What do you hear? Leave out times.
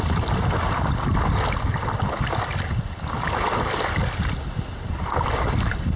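Wind buffeting the microphone over water splashing and lapping around a stand-up paddleboard on open water.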